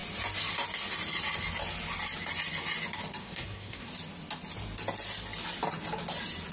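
Chopped tomatoes and onions sizzling in oil in a stainless-steel pot, while a slotted metal spatula stirs and scrapes against the pot with irregular clicks and scrapes.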